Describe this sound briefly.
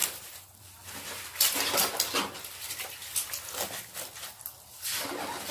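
Wet, brined napa cabbage halves being shifted around in a plastic basin by a rubber-gloved hand: irregular rustling and squeaking of the leaves with splashes of brine, in two louder spells.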